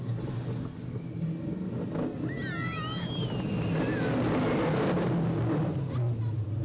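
Roller coaster car rumbling and rattling along its track. About two and a half seconds in comes a rider's high, wavering scream that trails off in pitch. Then a loud rush of wind noise builds as the car picks up speed.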